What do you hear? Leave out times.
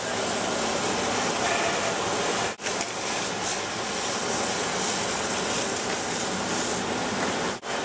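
Fire hose nozzles spraying water fog onto a burning propane gas grill and its venting tank: a loud, steady hiss, with a low engine hum underneath, broken by three brief drops.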